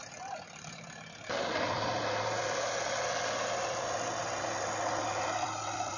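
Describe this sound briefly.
Diesel engine of a Mahindra tractor pulling a trolley over rough dirt, with irregular knocks and rattles.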